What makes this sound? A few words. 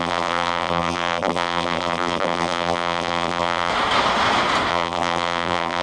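tool handling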